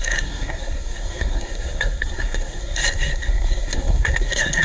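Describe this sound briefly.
Underwater river noise heard through a diver's camera: a low, surging water rumble with scattered sharp clicks and knocks.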